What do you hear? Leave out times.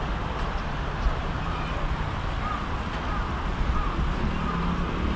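Steady street ambience of passing traffic and wind.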